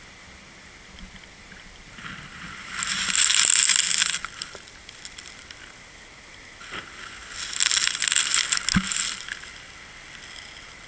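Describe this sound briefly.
Underwater camera housing scraping and grinding against a sandy, shell-strewn seabed as it is rolled over.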